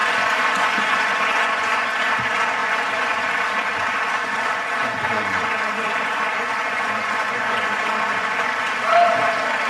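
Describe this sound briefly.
Large audience applauding steadily.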